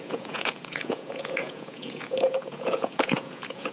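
A person chewing a mouthful of chalk: irregular, sharp crunches and clicks as it breaks up between the teeth.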